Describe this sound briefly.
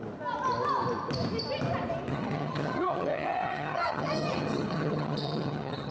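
A basketball being dribbled on a hardwood gym floor, short knocks that ring off the walls of a large gym, with voices calling out over them.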